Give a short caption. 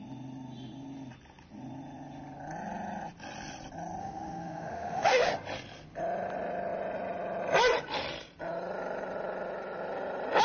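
Pit bull growling continuously.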